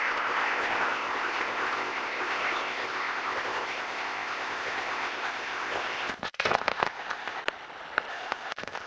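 Steady rush of wind and water noise on the microphone of a camera on a tube being towed fast across a lake. About two-thirds of the way through, the rush breaks into a run of sharp, irregular crackles and pops on the microphone.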